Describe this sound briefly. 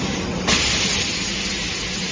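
Automatic flip mattress tape edge machine working as its flip table lifts. Air hisses start and stop over a steady machine hum.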